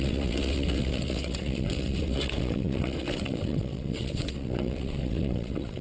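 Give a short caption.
Mountain bike running fast down a rough dirt trail: tyres crunching over dirt and rocks, with frequent knocks and rattles from the bike frame and parts. Heavy wind buffeting on the chest-mounted camera's microphone runs throughout.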